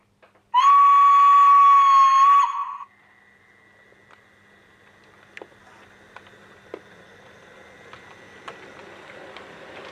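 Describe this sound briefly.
Steam train sounds: a short high whistle.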